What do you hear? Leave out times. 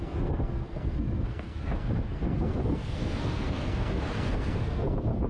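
Wind buffeting the microphone and sea water rushing and splashing past the hull of an offshore racing trimaran under way in rough seas.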